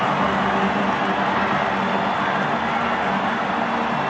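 Steady stadium ambience at a football match: an even background wash from the ground as players celebrate on the pitch, with no sharp sounds standing out.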